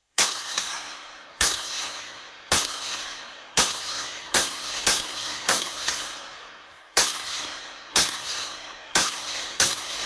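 Semi-automatic rifle firing about a dozen shots in an uneven string, roughly half a second to a second apart, each shot trailing off in a long echo.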